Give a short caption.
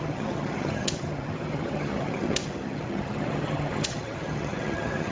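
Outdoor ambience: a steady high-pitched drone over a low background rumble.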